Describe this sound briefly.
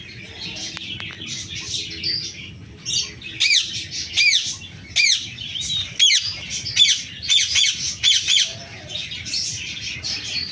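Indian ringneck parakeet calling: runs of rapid, high-pitched squawks with short breaks between them.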